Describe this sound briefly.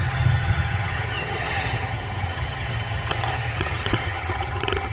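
Steady wind rushing over the camera microphone during paraglider flight.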